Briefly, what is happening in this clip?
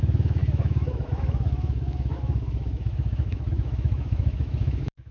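Motorcycle engine running steadily as the bike is ridden along a rough dirt road, heard from on the bike.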